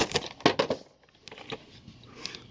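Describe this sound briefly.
A boxed Funko Pop vinyl figure falling and landing among other boxes.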